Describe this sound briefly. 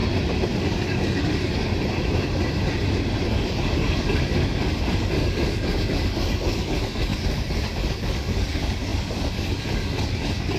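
Loaded Norfolk Southern coke train's open-top hopper cars rolling past, a steady rumble of steel wheels on the rails.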